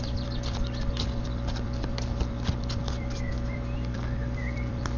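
Light, irregular clicks and taps of oracle cards and a crystal being handled on a tabletop, over a steady low electrical hum.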